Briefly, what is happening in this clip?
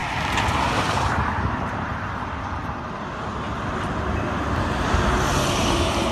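Vehicles passing on a highway alongside, three of them swelling in and fading away one after another.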